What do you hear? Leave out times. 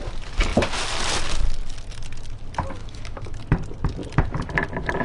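Plastic bags and towels crinkling and rustling, with a few light knocks, as an RV toilet is moved and set back down over its floor bolts.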